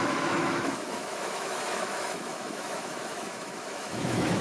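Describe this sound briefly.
Bizon combine harvester running while harvesting barley: a steady drone of engine and threshing machinery.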